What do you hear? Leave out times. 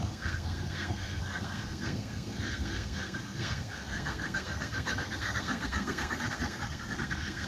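Pencil shading on paper.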